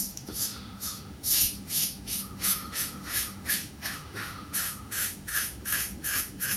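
Double-edge safety razor scraping through lathered stubble in quiet, short strokes, about three a second.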